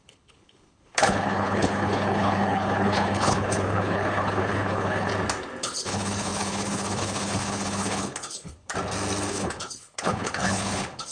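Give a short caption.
Metal lathe running and cutting a 19 mm steel bar.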